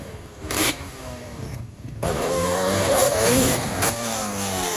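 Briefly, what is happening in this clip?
Motocross bike engines revving and accelerating, with several rising pulls one after another and drops in between as the throttle is rolled off.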